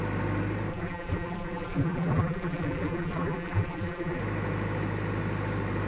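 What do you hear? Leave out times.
JCB 3DX backhoe loader's diesel engine running steadily at a constant speed.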